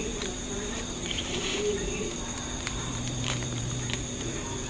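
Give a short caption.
A few faint clicks and a short crinkle of plastic as fine watchmaker's tools work on a Swatch chronograph's hands through a plastic sheet, over a steady high-pitched whine and a low hum.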